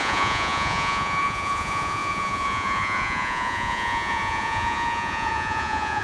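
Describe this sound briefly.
Two sirens of a fire department heavy rescue truck sounding together as slow wails that rise and fall.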